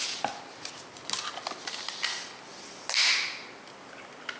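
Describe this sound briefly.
Hands working plastic parts: scattered sharp clicks and snaps with handling rustle as the camera is unclipped from its clear hard case and a 35mm film canister is opened.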